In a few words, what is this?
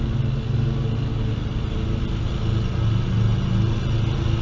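lawn mower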